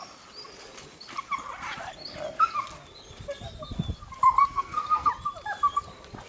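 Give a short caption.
Grey wolves crying out in high, wavering whines and yelps while a pack jostles over one wolf pinned on its back in the snow. The cries come in bouts.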